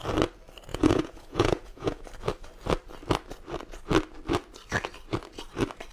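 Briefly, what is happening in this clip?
White crushed ice being bitten and chewed, close-miked: a continuous run of rapid, dense crunches.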